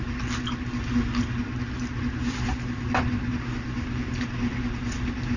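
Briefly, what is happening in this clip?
Small crackles and rustles as thin-crust pizza slices are torn and moved about on a paper liner in a cardboard box.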